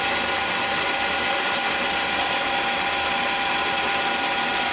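E1N metal lathe, converted to CNC, running with its chuck spinning: a steady mechanical whir of the spindle and gearing with several steady whining tones.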